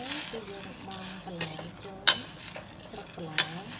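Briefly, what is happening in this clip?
Chinese kale sizzling as it is stir-fried in a stainless steel pot, with cooking utensils stirring and knocking sharply against the pot several times.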